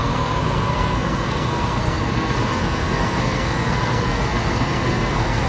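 Xtreme rough-terrain telehandler's diesel engine running steadily under load, with a thin steady whine over the low rumble.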